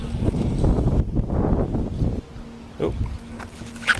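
Wind and handling rumble on the microphone for about the first two seconds. A steady electric trolling-motor hum runs underneath, holding the boat in place, and a short exclamation comes near the end.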